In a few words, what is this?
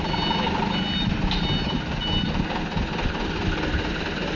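reversing alarm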